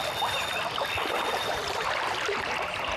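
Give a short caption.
River water running and rippling steadily, with a few small splashes as a hooked fish is drawn across the surface.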